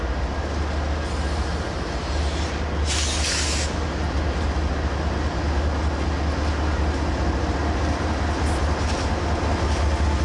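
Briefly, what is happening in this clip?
Four BNSF diesel locomotives leading an intermodal freight train approach and pass close by. Their engines give a deep, steady drone that grows louder as they near, over the noise of wheels on the rails.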